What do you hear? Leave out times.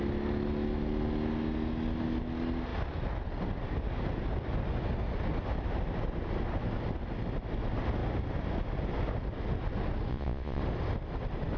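BMW R45's air-cooled flat-twin engine pulling under acceleration.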